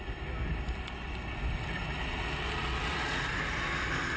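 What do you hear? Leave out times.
Heavy semi-truck and its long multi-axle trailer, loaded with a wind turbine section, passing close by.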